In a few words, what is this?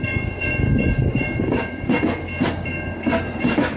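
passenger train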